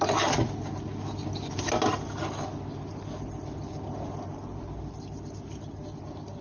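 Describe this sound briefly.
Parts-washer pump humming steadily while solvent runs over a transmission manifold pressure switch plate to flush fine metal out of it.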